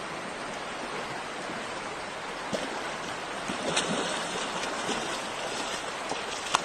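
Steady rush of a flowing river. From about three seconds in, a large fish thrashes and splashes in the shallows, with a few sharp slaps near the end.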